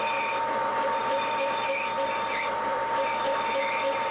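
Metal lathe running, its gear train giving off a steady whine with a light rhythmic clatter about three times a second.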